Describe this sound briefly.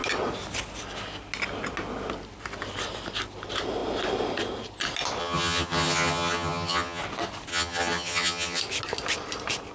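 Screwdriver driving small screws into a brass cover plate on a Stuart model steam engine: scattered small metallic clicks and scrapes.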